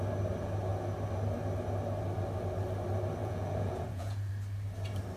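Electric potter's wheel running with a steady low hum, under the rubbing swish of wet clay being pressed and spread by hand and sponge as it spins. The swish breaks off briefly about three and a half seconds in.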